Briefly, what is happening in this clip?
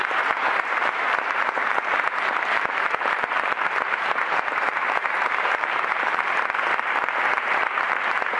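Audience applauding steadily.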